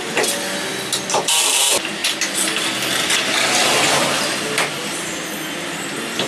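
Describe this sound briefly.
Scattered clicks, taps and scrapes of hand-tool work on the door hardware of a 1977 VW Bay Window bus being taken apart.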